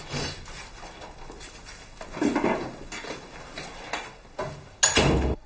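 A few knocks and scrapes, with a short, sharp bang about four and a half seconds in, the loudest sound.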